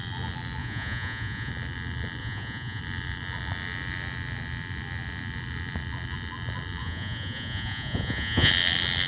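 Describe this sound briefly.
Coil tattoo machine buzzing steadily as the needle works into skin.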